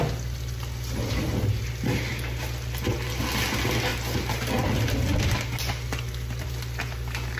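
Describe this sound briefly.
Turkey bacon sizzling in a nonstick skillet over a steady low hum, broken by scattered sharp taps and clatters of a utensil and shaker against the pan.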